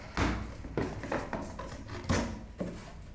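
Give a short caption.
Cardboard box being opened by hand: packing tape slit and peeled off with rasping tearing noises and the flaps pulled open, with scattered knocks and rustles from handling the box and its styrofoam packing.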